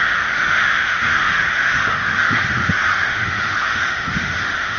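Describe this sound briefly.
A huge flock of crows cawing together: a steady din of countless overlapping caws.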